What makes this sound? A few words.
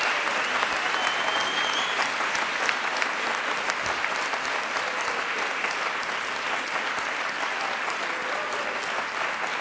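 applause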